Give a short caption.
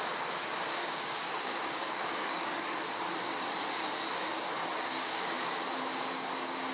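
Twin turboprop engines of an RAF Beechcraft King Air running steadily as it taxis.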